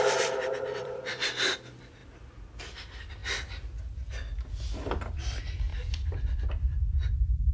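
A person's short breaths and gasps, coming one at a time with gaps between them, while a low rumble slowly builds underneath.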